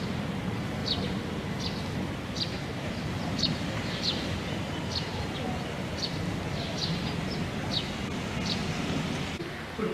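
A steady low rumble of wind on the microphone, with a bird repeating a short, high, falling chirp about every second.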